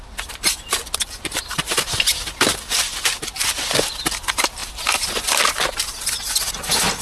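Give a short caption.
Hand loppers cutting woody shrub stems: an irregular run of sharp snips and snaps, with twigs cracking and leaves rustling.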